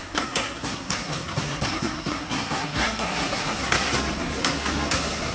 Sound effects > Other mechanisms, engines, machines
Road sweeper’s rattling cart
A road sweeper or ‘barrendero’ pushes his cart along a road in Oaxaca, Mexico, making a rhythmic rattle over cobblestones as it goes. Recoded in Oaxaca, Mexico, on a hand-held Zoom H2 in July 2023.
city, field-recording, Mexico, people, street